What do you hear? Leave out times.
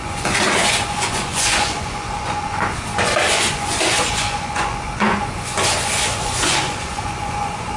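Playing cards being handled and set in place on top of a tall house of cards.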